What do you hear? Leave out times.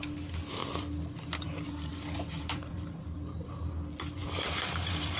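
People eating at a table: biting and chewing.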